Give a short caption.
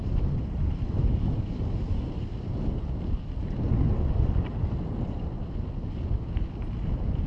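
Wind buffeting the microphone of a bicycle-mounted camera while riding, mixed with the bicycle's tyres rolling over a loose gravel track; a steady, rough rumble that rises and falls with the gusts.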